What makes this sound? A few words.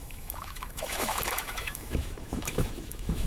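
fishing rod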